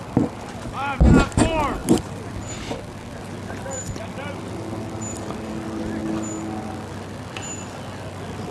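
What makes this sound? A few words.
shouting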